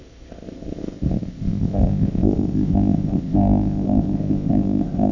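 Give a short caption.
A low, rough growling rumble that swells and fades in long waves, with short lulls between them.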